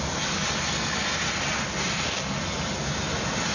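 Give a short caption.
High-definition plasma torch on a CNC plasma cutting table cutting 8 mm mild steel at 130 amps with oxygen plasma and air shield gas: a loud, steady hiss of the plasma arc and gas jet.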